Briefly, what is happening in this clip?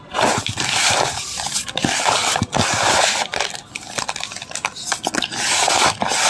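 Fingers squeezing and crumbling kerosene-dampened naphthalene (mothball) powder in a bowl: irregular crunching and scrunching.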